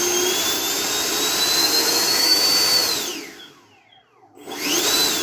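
Freewing Avanti's 80mm electric ducted fan spooling up under throttle to a high, steady whine, winding down about three seconds in, then run up quickly again about four and a half seconds in and held near full throttle.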